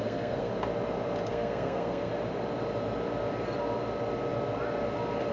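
Steady mechanical hum of room machinery, with a few faint steady tones over it and a faint click about half a second in.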